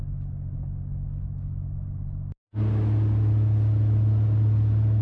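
Steady road noise and engine hum inside a moving car. After a sudden cut about two seconds in, a boat engine running steadily at speed, louder, with a rushing hiss from the wake and wind.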